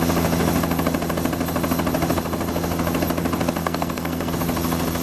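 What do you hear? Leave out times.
Bell 206L LongRanger helicopter running on the pad with its turboshaft whine and a steady rotor hum.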